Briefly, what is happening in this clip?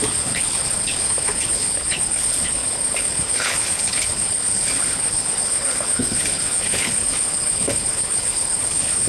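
Insects calling in a steady high-pitched drone, with a few scattered light clicks and knocks.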